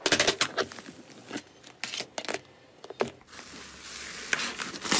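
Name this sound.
slime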